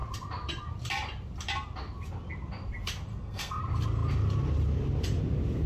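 Outdoor yard ambience with chickens clucking now and then: short sharp calls and a couple of longer drawn-out ones. A low rumble swells from about three and a half seconds in.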